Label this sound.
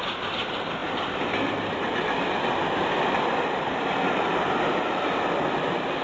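steam train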